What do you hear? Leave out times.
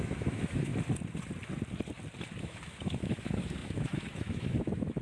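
Strong wind buffeting the microphone in irregular gusts, with shallow seawater and surf splashing underneath.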